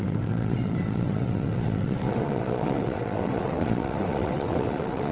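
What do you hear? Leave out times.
KiHa 185 series diesel railcar running at speed, heard from inside the carriage: a steady engine drone with wheel and rail noise.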